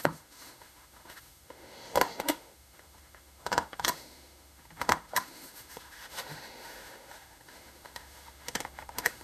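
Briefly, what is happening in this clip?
Irregular short clicks and taps from a pointed hand punch being pushed through the leather wrapping of a Kydex holster to open pre-drilled holes, with the holster handled between strokes. A low steady hum runs underneath.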